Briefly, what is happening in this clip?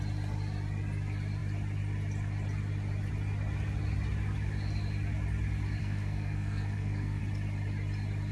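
Aquarium equipment humming steadily, a low electrical drone with a light hiss over it.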